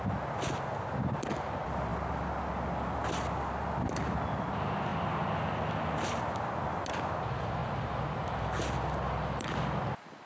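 Baseball pitches smacking into a catcher's mitt: several sharp pops a few seconds apart, the loudest near the end, over steady outdoor background noise that drops away suddenly just before the end.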